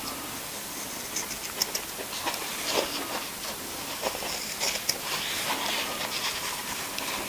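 Scissors cutting a circle out of thin leather: faint, irregular snips and the soft rustle of the hide being turned.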